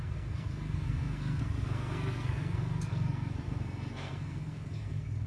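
A motor vehicle's engine rumbling close by, growing louder through the middle and easing off near the end, with a single sharp click a little past halfway.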